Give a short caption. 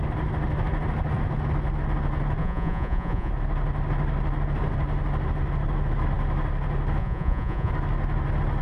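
Single-engine light aircraft's engine and propeller running steadily at low taxi power, heard from inside the cockpit.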